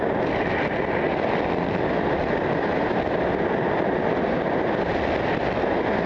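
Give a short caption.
Wind rushing over a helmet camera's microphone on a road bike riding at around 20 mph.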